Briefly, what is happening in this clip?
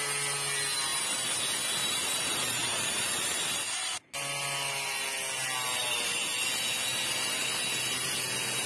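Angle grinder fitted with a toothed circular saw blade, cutting through the wall of a plastic water tank.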